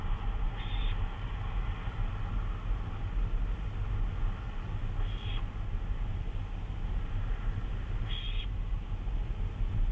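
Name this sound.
barn owl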